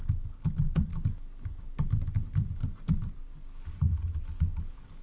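Typing on a computer keyboard: a quick, irregular run of keystrokes that thins out near the end.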